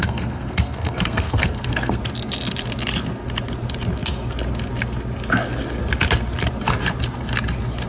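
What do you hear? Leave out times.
Irregular small clicks and taps of plastic toy parts and a stretched paper clip wire being handled, as the wire is threaded through a Sega/Hasbro I-Dog pup's head mechanism to replace its broken spring.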